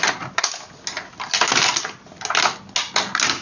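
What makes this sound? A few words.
plastic packaging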